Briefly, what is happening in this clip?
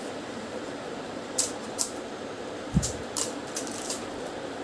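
Crisp fried fuchka (pani puri) shells being cracked open by hand and eaten.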